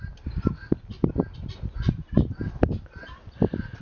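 Irregular clicks and knocks, with faint short calls of farmyard fowl behind them.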